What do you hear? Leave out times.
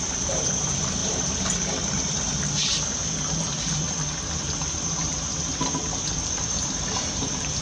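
Kitchen cooking sounds: a steady low hiss of a pan over a low gas flame with a few light clicks.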